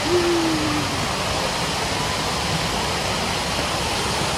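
Steady rushing wash of water and many swimmers in an indoor water park pool hall. A short, slightly falling tone sounds less than a second in.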